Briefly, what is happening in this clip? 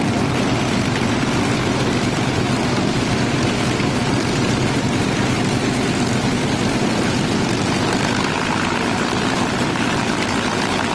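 World War II fighters' V-12 piston engines (a P-38 Lightning, a P-40 Warhawk and P-51 Mustangs) running at low, steady power on the ground, propellers turning. The engine note stays loud and even throughout.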